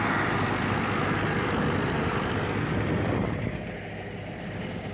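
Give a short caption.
Ford farm tractor engine running steadily while driving a 6-foot rotary brush hog mower through grass.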